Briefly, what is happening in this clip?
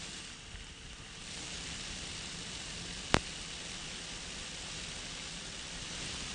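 Steady hiss of a flexwing microlight trike's cockpit audio on final approach, with a faint steady drone of its engine underneath, shifting slightly in pitch.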